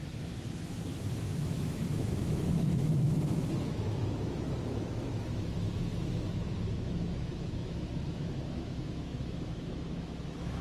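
High-pressure rinse jets of a Kondor touchless car wash spraying a van, heard from inside the cabin: a steady rush of water over the body and glass, loudest about two and a half to three and a half seconds in, with a low machinery hum beneath.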